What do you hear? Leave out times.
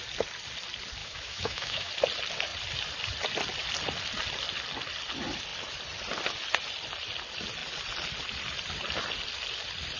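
Shrimp frying in oil in a pan over an open wood campfire.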